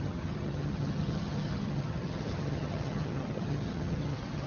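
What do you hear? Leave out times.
Heavy rain pouring steadily, with thunder rumbling low at intervals.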